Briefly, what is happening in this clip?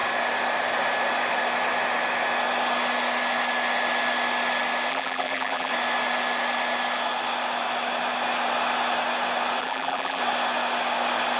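Handheld hair dryer running steadily, blowing hot air onto a motorcycle fuel tank to soften a sticker's glue: a constant rush of air with a low motor hum and a thin whine.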